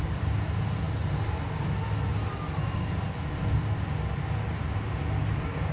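Steady low outdoor background rumble, with no distinct calls or other events standing out.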